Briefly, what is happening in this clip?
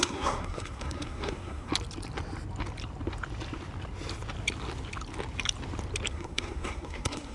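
Several people eating spicy steamed monkfish with bean sprouts: close chewing, crunching and lip smacking, with scattered small clicks and scrapes of chopsticks on plates and bowls.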